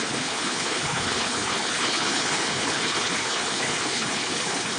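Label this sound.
noise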